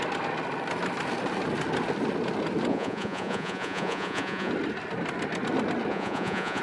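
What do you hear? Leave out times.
Two-wheel hand tractor's single-cylinder diesel engine running steadily with a rapid knocking beat while it pulls a loaded trailer.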